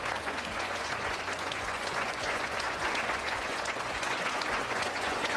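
Audience applauding: dense clapping that starts suddenly, holds steady and dies away near the end.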